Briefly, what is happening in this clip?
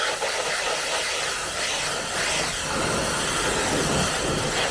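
Pressure washer jet spraying water onto a car's body panels: a steady, loud hiss of spray with a low mechanical hum underneath.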